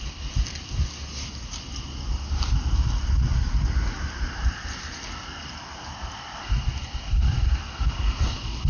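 Crickets trilling steadily at a high pitch in marsh grass, faint. Low, uneven buffeting on the microphone comes and goes, picking up again in the last few seconds.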